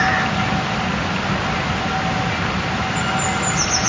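Steam train running past in the distance, a steady low rumble. A songbird sings over it: the end of a trill just at the start, then a new phrase about three seconds in, a few quick descending notes running into a rapid trill.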